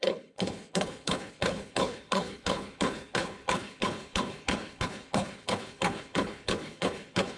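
Body hammer tapping the dented lower edge of a Toyota Land Cruiser's steel side panel, a steady run of light, evenly spaced taps at about four a second, each with a short metallic ring. Hand pressure on the panel pushes the raised edge back into line.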